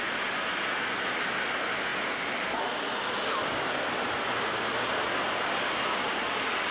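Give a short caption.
Steady rushing noise of a 100 series Shinkansen train moving along a station platform.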